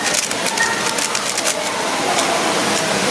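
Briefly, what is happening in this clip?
Quick, irregular clacking of a pastel plastic 3x3 speed cube's layers being turned during a solve, over a steady hiss.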